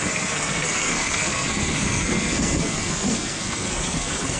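Heavy rain falling steadily on rooftops, a dense even hiss, with a low rumble swelling about halfway through.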